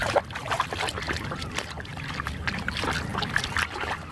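A hand swishing and sloshing through a plastic basin of muddy water, with irregular splashes throughout.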